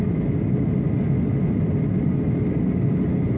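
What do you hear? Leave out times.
Steady in-flight cabin noise of a Boeing 737-800 heard from a window seat over the wing: the low drone of its CFM56-7B turbofan engines and the airflow, with a faint steady whine mixed in.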